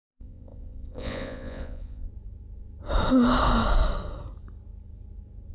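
A person yawning: a breath drawn in about half a second in, then a louder, drawn-out breath out with a falling vocal sound about two and a half seconds in, lasting just over a second.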